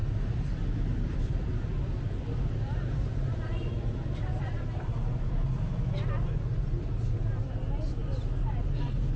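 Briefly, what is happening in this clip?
Busy street ambience: passers-by talking over a steady low hum of traffic.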